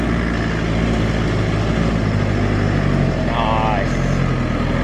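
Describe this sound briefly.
Four-wheel-drive engines working up a steep, rutted dirt climb.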